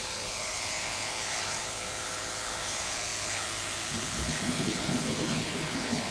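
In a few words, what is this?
hair clippers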